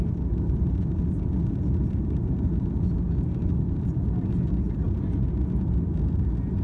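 Steady low roar of an airliner's jet engines and rushing air, heard from inside the cabin during the climb after takeoff.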